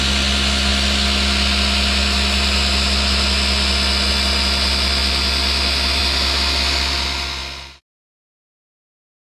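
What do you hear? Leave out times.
A few faint clicks.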